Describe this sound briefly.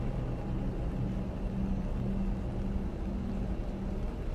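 A steady low mechanical hum over a deep rumble, like an engine or machinery running.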